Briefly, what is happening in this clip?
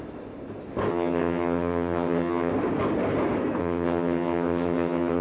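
Distant fireworks salute.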